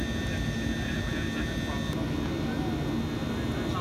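Jet airliner cabin noise in flight: a loud, steady rumble of engines and airflow with a faint steady hum above it.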